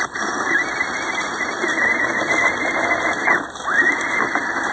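RC crawler's 55-turn electric motor and gearbox whining in short throttle bursts, the pitch rising and falling as the truck strains to climb out of the icy creek, over a steady hiss.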